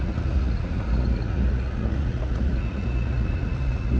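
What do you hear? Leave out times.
Steady rumble of a vehicle driving along a road, engine and road noise together.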